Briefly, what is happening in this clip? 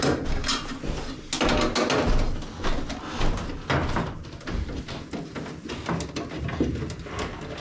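Furnace's sheet-metal lower access panel being handled and taken off: a run of knocks, clicks and scrapes of metal.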